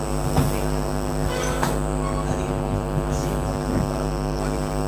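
Steady electrical mains hum in the microphone feed, with a few faint knocks.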